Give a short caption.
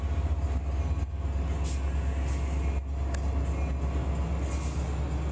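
Metra commuter train standing at the platform with its diesel locomotive idling: a steady low drone with a faint pulse, and a few short hisses.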